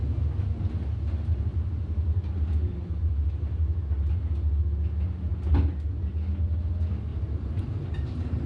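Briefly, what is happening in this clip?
Inside a moving Iveco Urbanway city bus: a steady low rumble from the engine, drivetrain and road, with the engine note drifting a little in pitch. A few sharp knocks and rattles from the bus's fittings come through now and then.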